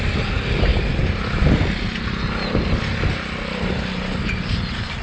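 Wind buffeting the microphone of a camera carried on a moving bicycle, mixed with tyre noise on rough asphalt, with a faint steady hum underneath.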